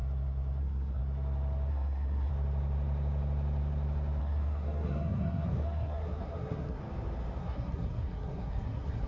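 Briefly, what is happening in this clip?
Semi truck's diesel engine heard from inside the cab, running loud and steady under the engine (Jake) brake.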